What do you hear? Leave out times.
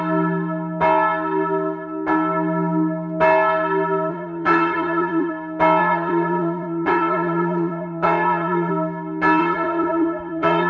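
Several large church bells swinging in their steel frame and ringing together, heard close up inside the belfry.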